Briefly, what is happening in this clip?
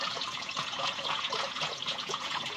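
Wet horchata mash of ground rice being squeezed and worked by hand through a cloth strainer. There is steady squelching, and the strained liquid trickles and drips into the vessel below with many small splashes.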